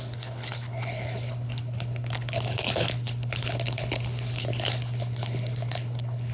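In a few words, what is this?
booster pack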